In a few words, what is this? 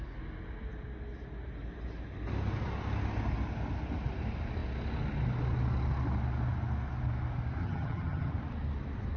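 traffic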